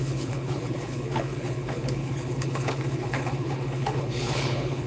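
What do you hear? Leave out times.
Steady low hum of the shop's equipment, with scattered light clicks and rustles from plastic salad bowls and paper being handled.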